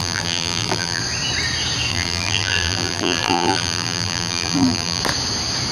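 Steady high-pitched drone of insects, with a few sharp clicks and short soft handling noises over it.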